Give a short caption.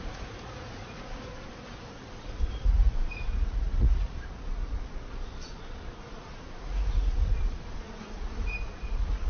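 Honeybees humming around a hive entrance as oxalic acid vapour seeps out.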